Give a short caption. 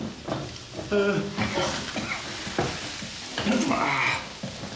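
Burnt cabbage rolls sizzling and hissing in a pan on the stove, with a few clatters.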